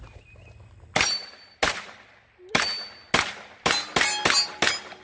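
AK-pattern rifle firing a string of about a dozen shots, spaced out at first and then quickening to a few a second, with steel pepper poppers and hanging steel plates ringing as they are hit.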